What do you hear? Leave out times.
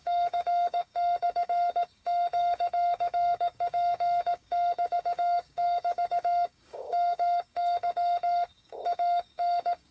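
Morse code sent on a Yaesu FT-817 transceiver, heard as a steady beep tone keyed on and off in dots and dashes: the CW sidetone of the operator transmitting.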